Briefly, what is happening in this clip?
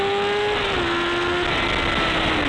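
Yamaha FZ6 Fazer's 600 cc inline-four engine, stock exhaust, heard from the bike itself at speed on track, under heavy wind rush. The engine note holds fairly steady.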